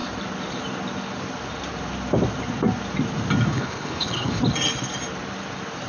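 Plates and dishes clinking and knocking against each other several times as food is taken from them, the loudest knocks about two and a half seconds in, over a steady background hiss.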